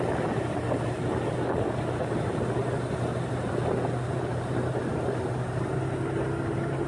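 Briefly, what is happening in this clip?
A boat engine drones steadily while under way, over water rushing and churning in a ship's wake.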